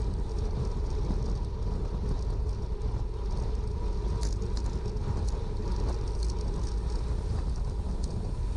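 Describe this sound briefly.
Steady, loud wind rumble on a GoPro's microphone from a bicycle moving at race speed in a criterium, with a few faint scattered clicks.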